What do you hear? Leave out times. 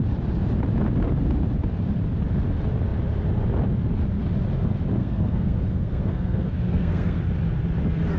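Snowmobile running at a steady cruising speed, its engine note holding nearly level in pitch, with wind rushing over the microphone.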